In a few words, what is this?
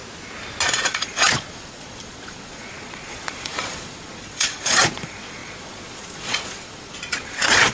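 shovel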